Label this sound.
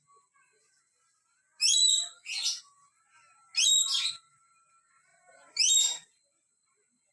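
parrot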